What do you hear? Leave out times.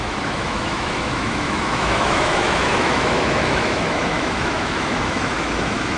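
City street traffic.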